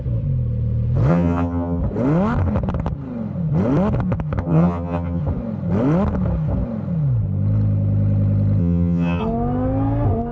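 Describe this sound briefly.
Supercharged Lamborghini Huracan EVO V10 being revved while parked.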